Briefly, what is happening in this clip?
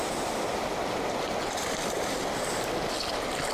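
Shallow river rapids rushing steadily over a rocky bed.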